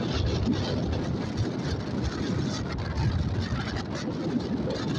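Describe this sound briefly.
Steady rumble of a moving road vehicle: engine and road noise with wind buffeting the microphone.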